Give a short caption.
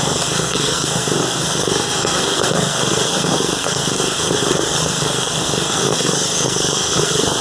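A domestic cat purring softly and steadily while its chin is scratched.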